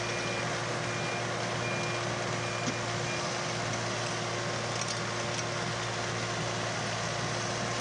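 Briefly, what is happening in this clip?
Yanmar ViO35-5 mini excavator's three-cylinder diesel engine running steadily while its travel alarm repeats a high beep as the machine tracks.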